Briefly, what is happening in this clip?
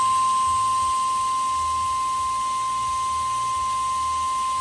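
Alfred Jäger high-speed electric motor spindle on its first startup.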